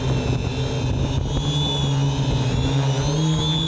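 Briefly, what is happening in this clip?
3DR Quad-D quadcopter's electric motors and propellers whining steadily, heard through the camera mounted on the drone itself. The pitch dips and rises again and again as the throttle changes.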